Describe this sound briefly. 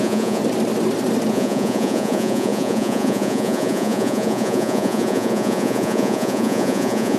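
Tractor diesel engine running steadily, driving a reaper through the PTO with its drive pulley spinning, engine speed creeping up a little.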